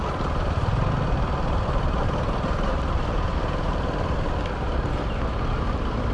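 Steady motorcycle riding noise: the engine running, with wind and tyre rumble on a rough, broken-up concrete road.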